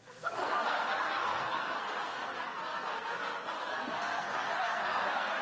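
Studio audience breaking into laughter about half a second in and laughing steadily on.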